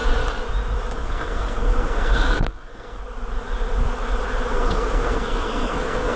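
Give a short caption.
Honeybee swarm in flight: a dense, steady buzz of many bees over a low rumble.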